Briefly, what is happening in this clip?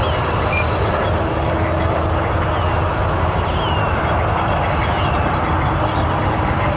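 Low wind rumble on the microphone, with a faint steady whine from the E-flite Draco's electric motor throttled back on its landing approach. A bird gives short descending chirps again and again.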